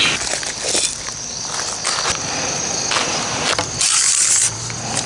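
Scattered clicks and knocks of things being handled, with a brief loud hiss about four seconds in, over a steady high insect drone.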